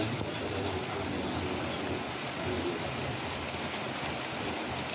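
Heavy rain pouring down, a steady loud hiss.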